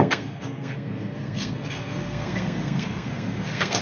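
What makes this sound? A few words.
knock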